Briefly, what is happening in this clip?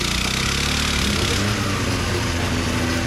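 Motorcycle engine running.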